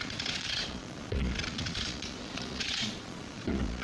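Small knife slicing through a raw fennel bulb held in the hand: crisp crunching cuts in short runs of clicks, with a couple of duller knocks in between.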